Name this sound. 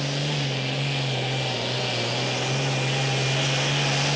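tractor engine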